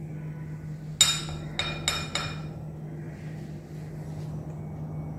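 Metal fork and spoon clinking against the rim of a glass mixing bowl, four ringing clinks within about a second and a half, the first the loudest, as a biscuit coated in melted chocolate is lifted out of the bowl.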